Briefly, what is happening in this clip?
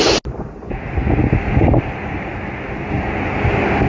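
Wind buffeting the microphone over the noise of fast-flowing floodwater.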